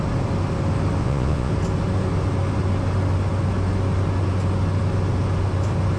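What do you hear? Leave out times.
Cessna 208B Caravan's PT6A turboprop engine and propeller running, a steady loud drone with a deep even hum.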